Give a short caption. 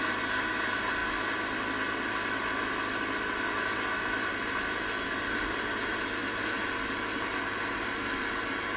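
Steady rush of wind buffeting the microphone of an action camera on a motorcycle at highway speed, over the motorcycle engine running at a steady cruise.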